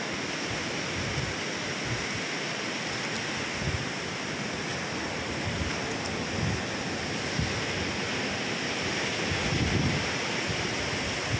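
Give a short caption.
Steady rushing of sea surf and wind on an open coast, with wind buffeting the microphone in irregular low gusts.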